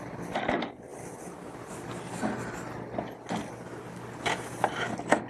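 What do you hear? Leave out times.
Iron parts of a vintage Sargent No. 400 series hand plane clinking and knocking as they are handled and lowered into a tall container of rust-remover soak.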